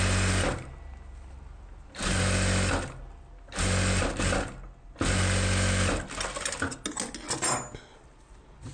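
Industrial lockstitch sewing machine running in four short bursts of about a second each, stitching lace piping onto a gathered puff sleeve. After the bursts come scattered clicks and rustling as the fabric is handled, with one sharp loud click near the end.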